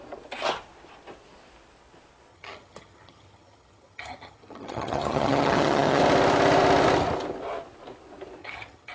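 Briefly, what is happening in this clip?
Electric sewing machine top-stitching.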